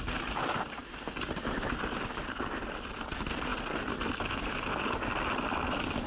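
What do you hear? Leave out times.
Mountain bike descending a dirt trail.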